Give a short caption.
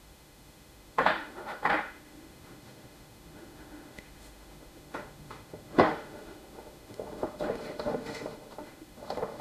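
Metal parts clinking on a workbench as axle nuts and washers come off an electric unicycle hub motor: a few sharp clinks.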